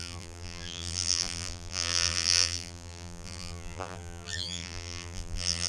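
Spinning reel cranked in short spells, its gears and rotor whirring as line is wound in on a hooked fish. A brief squeaky chirp comes about four and a half seconds in.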